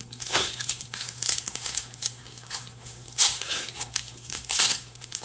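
Foil wrapper of a Pokémon trading card booster pack crinkling and tearing as it is worked open by hand, in a run of irregular sharp crackles, loudest a little after three seconds in and again near the end.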